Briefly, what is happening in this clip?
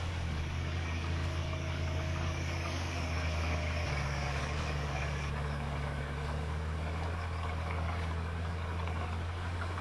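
Komatsu D51PX bulldozer's diesel engine running steadily under working load while pushing and spreading stone.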